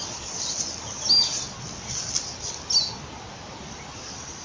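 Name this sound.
splash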